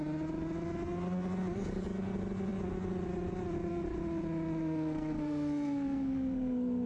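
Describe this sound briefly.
Sport motorcycle engine heard from on board at track speed.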